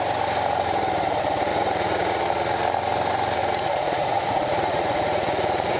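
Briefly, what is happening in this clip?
Kawasaki KLR650 single-cylinder four-stroke engine running, heard from on board while riding off-road, its revs rising and falling over and over with the throttle.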